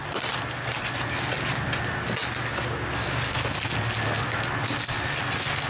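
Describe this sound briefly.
Scissors snipping through a plastic bubble-wrap mailer.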